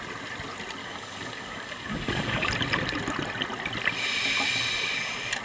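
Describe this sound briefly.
A scuba diver breathing through a regulator underwater.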